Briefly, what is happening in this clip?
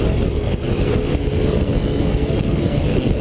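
Honda Elite 80 scooter's small single-cylinder four-stroke engine running at a steady cruise.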